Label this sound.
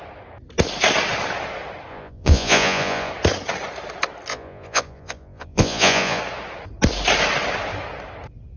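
rifle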